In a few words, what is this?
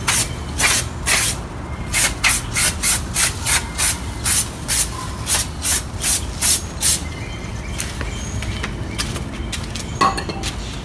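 spray can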